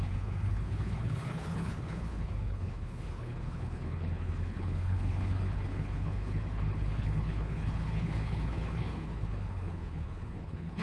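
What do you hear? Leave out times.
PAZ-320402-05 bus's diesel engine and cabin noise heard from on board while driving, the engine note rising and falling with speed.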